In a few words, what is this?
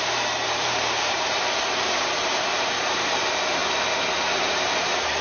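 table saw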